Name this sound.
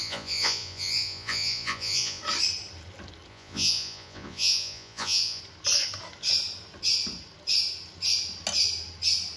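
spoon stirring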